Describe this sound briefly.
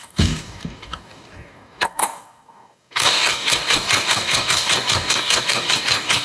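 Upgraded Tokyo Marui 416 NGRS airsoft electric rifle.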